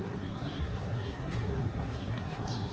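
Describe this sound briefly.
Outdoor ambience: a steady low rumble.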